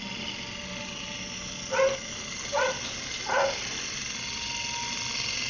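Three short, pitched yelps, a little under a second apart, louder than the steady background.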